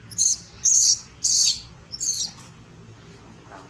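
Baby macaque crying: a run of short, shrill, high-pitched distress cries, four in quick succession, then another near the end.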